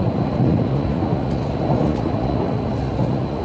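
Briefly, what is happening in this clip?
Running noise inside the cabin of an Odakyu limited express train at speed: a steady low rumble of wheels on rail, with a faint high steady whine over it.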